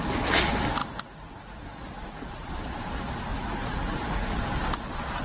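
Steady low background rumble, with a few sharp clicks: two close together about a second in, and one more near the end.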